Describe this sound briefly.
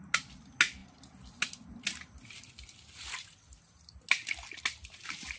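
Machete cutting and trimming asam paya palm stems: a string of sharp, irregular snaps and knocks mixed with the rustle of fronds.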